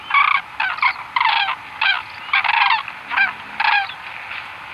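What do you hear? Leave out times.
Common cranes calling.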